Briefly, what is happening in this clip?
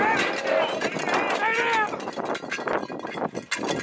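Indistinct talk of several people, no clear words, running on throughout, with a few sharp knocks.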